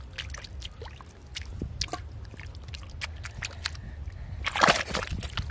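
Hands working wet mud and muddy water: squelching and sloshing with many small wet pops, and a louder slosh about four and a half seconds in as a hand comes out of the water-filled hole.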